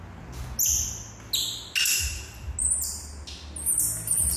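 Young macaques eating juicy melon: a quick series of short, sharp, high-pitched wet smacks and bites, the loudest near the end.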